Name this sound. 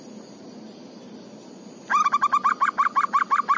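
zebra dove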